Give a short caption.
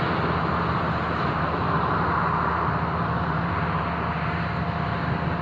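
Excavation machinery on a construction site, running steadily with a low engine drone.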